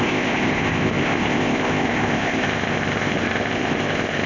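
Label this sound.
aircraft engine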